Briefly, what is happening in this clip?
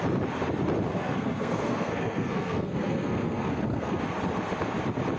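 Steady wind buffeting the microphone over the running noise of a passenger express train at speed, heard from the open doorway of a coach.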